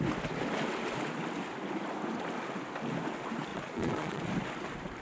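Steady rush and splash of sea water churning in the foaming wake behind a balsa-log raft, with wind noise on the microphone.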